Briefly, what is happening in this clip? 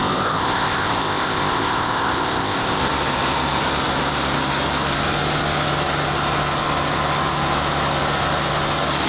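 1982 GMC pickup's 350 small-block Chevy V8 running at high revs while the rear tire spins on the pavement in a smoky burnout, with a loud, hissing screech of tire over the engine.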